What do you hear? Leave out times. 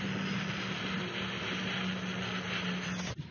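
Handheld gas torch burning with a steady hiss, heating the oxygen sensor's boss on a cast-iron exhaust manifold to free the seized sensor.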